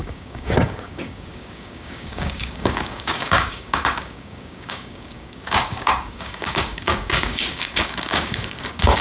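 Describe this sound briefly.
Plastic shrink-wrap on a DVD case being slit with a box cutter and torn off.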